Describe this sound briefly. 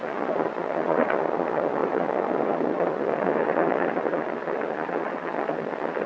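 Polo ponies galloping across turf.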